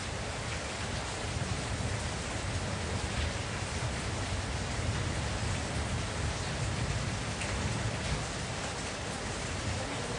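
Steady rain falling on a corrugated tin roof: a constant hiss with a low drumming underneath and a few sharper drop ticks.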